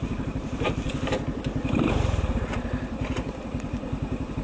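Motorcycle engine idling with an even, steady pulse, with a short louder sound about two seconds in.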